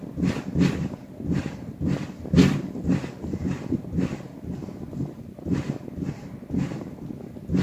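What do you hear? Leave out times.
Bass drum played very softly with a felt beater (feathering) in a jazz swing pattern, under a steady run of light stick strokes on a ride cymbal.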